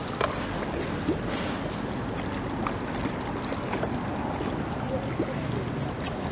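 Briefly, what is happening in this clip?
Steady wind noise rushing over the microphone.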